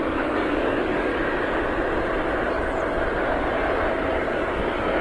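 Boeing 777-300ER's GE90 turbofan engines running at taxi power: a steady jet rush with a faint, even whine held through it.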